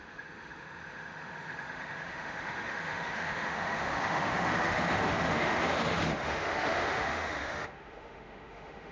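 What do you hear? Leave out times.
A British Rail diesel locomotive approaching and passing close.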